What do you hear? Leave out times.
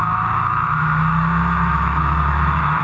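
A few clicks.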